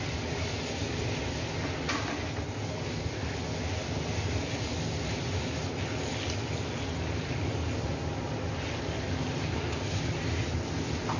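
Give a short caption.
Industrial washing machine running with a steady rumble and rattling clatter.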